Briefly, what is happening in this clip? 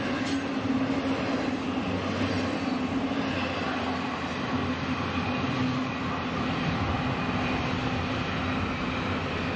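Long freight train's cars rolling steadily past on the rails, a continuous loud wheel-on-rail noise with faint high-pitched wheel squeal.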